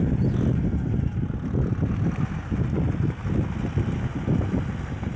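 Kubota M6040 tractor's diesel engine running as it works through the mud, mixed with wind buffeting the microphone in a loud, uneven low rumble.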